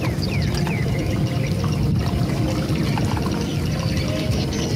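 Two dogs lapping and slurping wet food from plastic bowls: a steady run of small wet smacks and clicks, with one louder smack about two seconds in.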